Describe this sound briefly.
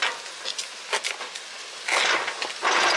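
New RV awning fabric rustling and scraping as its edge is forced along the awning rail slot, a tight fit because the fabric is thicker than the original. Scattered light clicks.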